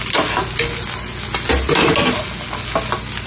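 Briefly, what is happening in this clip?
Sliced onions sizzling in a skillet over medium heat while a wooden spatula stirs and scrapes them.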